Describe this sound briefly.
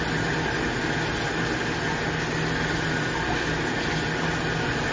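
Kitchen tap running water steadily into a sink, starting and stopping abruptly.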